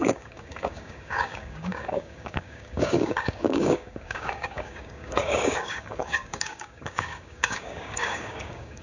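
Noodles in broth slurped up in several long, wet pulls, with chewing in between.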